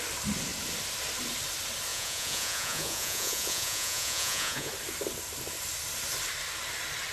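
Tandoori-marinated chicken with chopped onion, tomato and cabbage sizzling in a pan: a steady frying hiss, with a few soft scrapes of a spatula as it is stirred.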